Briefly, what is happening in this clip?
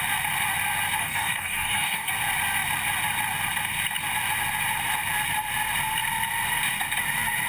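Dirt late model race car's V8 engine running hard at speed on a dirt oval, heard from inside the cockpit as a loud, steady drone.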